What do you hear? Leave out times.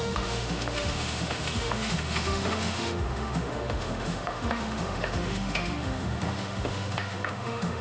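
Aromatics (ginger, garlic, scallion and dried chillies) frying in hot oil in an enamelled pan.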